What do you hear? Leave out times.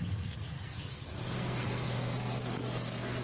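Small birds chirping over a low rumble.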